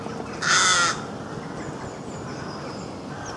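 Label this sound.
bird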